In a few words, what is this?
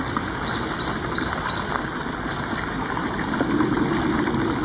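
stream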